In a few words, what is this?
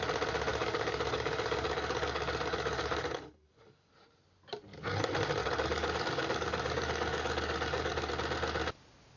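sewing machine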